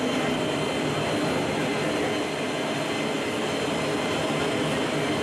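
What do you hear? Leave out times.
Steady noise of a C-17 Globemaster III's turbofan engines and rushing air, heard inside the cargo hold with a side jump door open. A few faint steady high tones sit above it.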